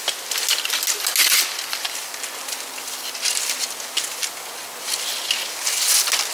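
Twigs rustling and crackling in short bursts as a long, thin freshly cut branch is pulled free of the surrounding brush and handled. The loudest burst comes just before one and a half seconds in, with another near the end.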